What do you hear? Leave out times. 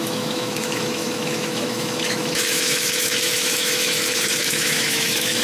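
Shrimp and sausages sizzling in a hot oiled frying pan.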